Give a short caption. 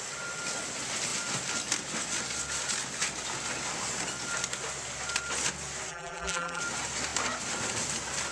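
Excavator's diesel engine running steadily as its bucket crushes and drops the broken wood and siding of a demolished garage, with repeated sharp cracks and crashes of splintering debris.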